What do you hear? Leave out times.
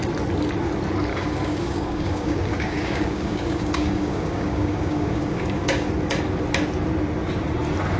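Battered fish pieces deep-frying in a large karahi of hot oil, the oil sizzling and bubbling steadily over a low steady hum.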